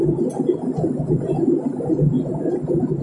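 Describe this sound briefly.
Jet airliner cabin noise heard from a window seat during descent, a low rumble whose level rises and falls unevenly.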